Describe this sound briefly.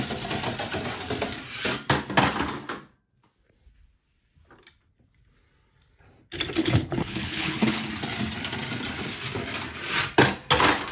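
Die-cast Tomica toy ambulance rolling along plastic Tomica track, a dense rattle with sharp clicks.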